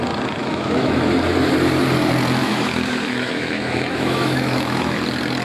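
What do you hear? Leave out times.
Racing kart engines at full race pace, several overlapping, their pitch rising and falling as the karts accelerate out of corners and lift off into them.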